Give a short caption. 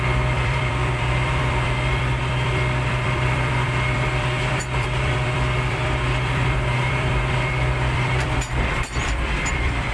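Backhoe loader's diesel engine running as the machine drives along a road, heard from the operator's seat with scattered rattles.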